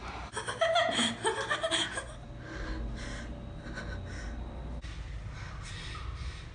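A person's loud voiced outburst, like a laugh or gasping cry, about half a second in, then quieter heavy breathing with repeated breaths.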